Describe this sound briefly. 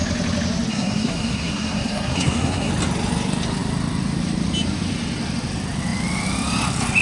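Road traffic on a bridge: vehicle engines and tyres running steadily, with horns honking.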